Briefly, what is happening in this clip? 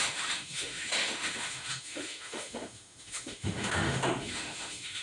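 Hands taping up a model airplane fuselage: masking tape pulled, pressed on and handled.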